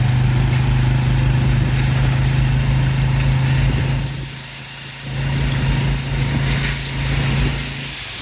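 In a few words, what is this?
tuk-tuk engine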